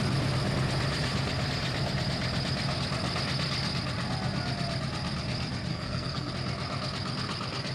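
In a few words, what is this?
diesel train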